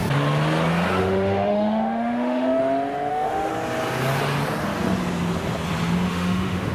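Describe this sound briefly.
High-performance car engines accelerating hard away one after another, each note rising through the gears with breaks at the shifts.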